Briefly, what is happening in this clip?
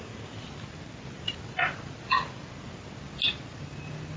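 A few faint, scattered clicks and small taps from handling the soldered SMD-to-DIP adapter and touching its pins with tweezers.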